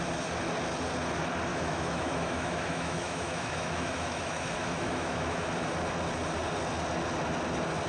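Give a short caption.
Dornier 328 twin turboprop engines running at taxi power.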